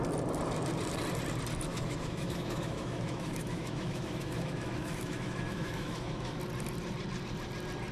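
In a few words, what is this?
machine hum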